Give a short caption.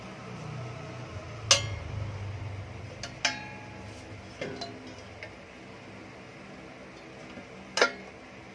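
Air fryer crisper plate and basket being handled.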